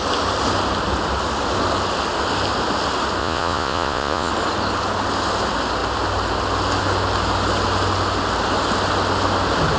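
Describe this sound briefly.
Steady rush of a large, fast-flowing river's current.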